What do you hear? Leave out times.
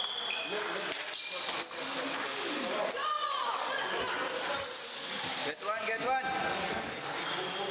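Table tennis balls clicking sharply now and then on a table and the hard floor, with people talking in the background.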